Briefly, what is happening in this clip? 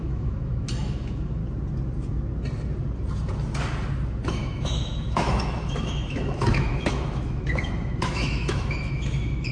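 Badminton rally.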